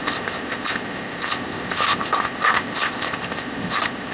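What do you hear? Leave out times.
Scattered clicks and taps of small parts being handled and fitted into a Remington Nylon 66 rifle's nylon receiver during reassembly.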